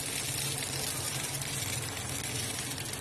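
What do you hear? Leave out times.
Onion and spice masala sizzling in oil in a lidded pan on a gas burner as it is fried down, a steady hiss with faint crackles over a low hum.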